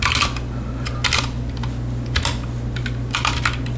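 Computer keyboard keys clicking in a few short, irregular bursts of typing as a line of code is entered, over a faint steady low hum.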